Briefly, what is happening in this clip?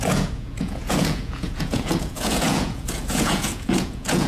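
Utility knife sawing through the side of a corrugated cardboard shipping box.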